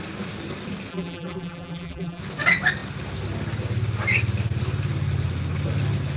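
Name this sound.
parrot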